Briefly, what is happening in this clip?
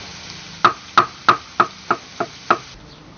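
Kitchen knife chopping vegetables on a thick wooden chopping board.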